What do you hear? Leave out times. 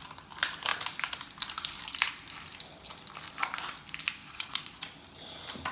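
Irregular clicking, crackling and rattling of small plastic toy pieces and their packaging being handled and unwrapped.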